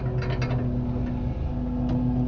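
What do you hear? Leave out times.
Ratchet wrench with a deep socket working the mounting nut of a truck's steering damper.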